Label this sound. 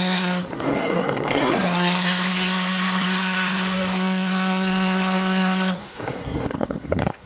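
steam whistle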